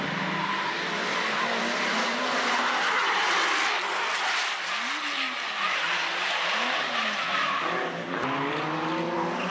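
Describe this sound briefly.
Two Nissan Silvia drift cars running in tandem, their engines revving up and down over and over while the tyres squeal and skid through the corners.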